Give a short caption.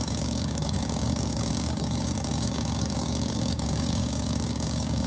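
Pro Mod drag cars' big V8 engines idling loudly and steadily at the starting line.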